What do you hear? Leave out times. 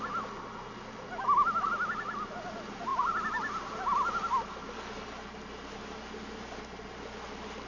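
Agitated birds calling over and over in short, quavering cries.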